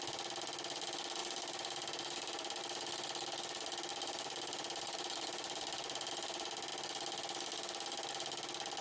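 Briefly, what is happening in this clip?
8mm film projector running: a steady mechanical whir made of several constant tones.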